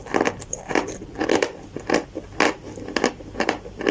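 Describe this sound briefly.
A person biting a chunk off a block of chalk and chewing it close to the microphone.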